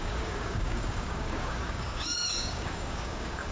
Soundscapes > Nature
Birds near a jungle stream (with Montezuma oropendola)
A small stream in the jungle near Boca Tapada, Costa Rica. Birds are singing, the wind is rustling in the trees, and at #0:43 you can hear a Montezuma oropendola. Recorded with an Olympus LS-14.
bird, birds, birdsong, flow, jungle, montezuma, oropendola, stream, water